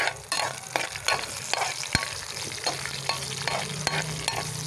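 Red chillies, curry leaves and whole spices sizzling in hot oil in an iron kadai while a spatula stirs and scrapes against the pan, a run of quick strokes that come closest together in the first two seconds.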